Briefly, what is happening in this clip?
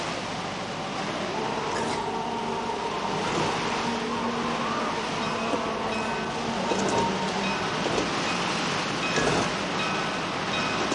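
A heavy stone tomb slab being levered open with a wooden cross: a long, continuous grinding and scraping of stone.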